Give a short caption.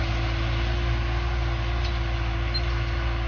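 New Holland TT4.75 tractor's diesel engine running steadily under load while pulling a plough, growing slowly fainter as it moves away.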